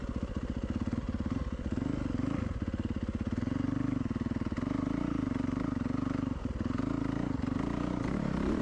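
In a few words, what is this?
dirt bike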